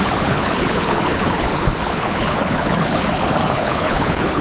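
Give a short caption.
Steady rush of flowing water, loud and even throughout.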